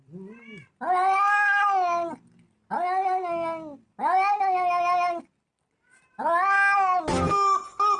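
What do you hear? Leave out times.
A cat meowing: a short rising chirp.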